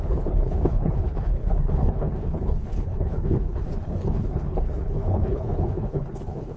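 Tyres of an electric car rolling slowly over a gravel lane, a steady low rumble with small crunches heard inside the cabin, with a louder bump near the end.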